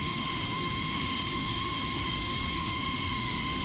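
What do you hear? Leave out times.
Camera drone's electric motors and propellers whining steadily over a constant rushing noise.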